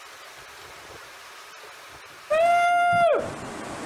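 Hurricane wind rushing over the camcorder microphone. About two and a half seconds in, a loud, steady high-pitched tone sounds for under a second, then slides down in pitch as the recording cuts off. A louder wind noise follows.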